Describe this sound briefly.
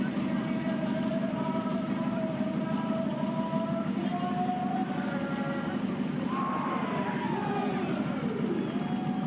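V8 dirt-track stock car engines running slowly in a steady low rumble.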